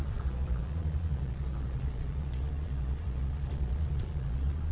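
Bus engine drone heard from inside the passenger cabin: a steady low hum as the bus travels along the road.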